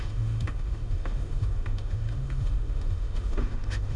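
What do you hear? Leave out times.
Car driving, its engine and road rumble heard from inside the cabin, with a few scattered light clicks and knocks.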